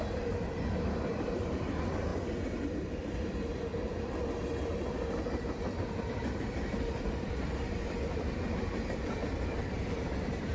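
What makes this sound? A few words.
freight train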